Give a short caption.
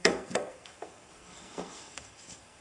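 Pliers twisting 16-gauge wire tight around a screw head: a scatter of small metal clicks and scrapes.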